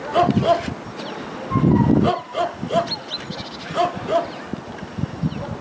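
A dog barking in short, repeated yaps, the loudest about two seconds in.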